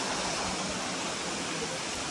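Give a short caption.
Mountain stream rushing: a steady noise of flowing water that slowly gets a little quieter.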